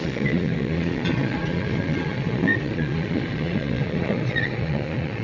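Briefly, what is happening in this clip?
Heavy construction machinery running: a steady low engine rumble with scattered metallic clicks and short squeaks.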